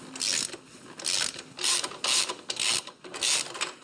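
Socket ratchet with a Torx T55 bit clicking in repeated quick strokes, about two a second, as it spins out the lower shock bolt.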